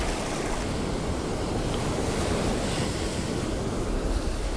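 Ocean surf washing in and out around the feet in shallow water, a steady rushing wash, with wind rumbling on the microphone.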